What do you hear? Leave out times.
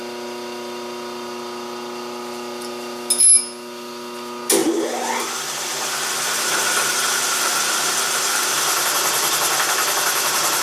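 Vertical milling machine boring into an aluminium block, the spindle running with a steady whirring cutting noise.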